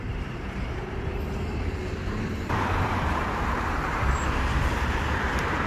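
Road traffic noise: a steady rushing hiss with a low rumble, which gets abruptly louder a little under three seconds in.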